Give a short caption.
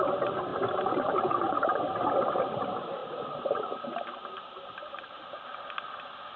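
Scuba diver's regulator exhaust bubbles rushing and crackling underwater, heard through the camera housing.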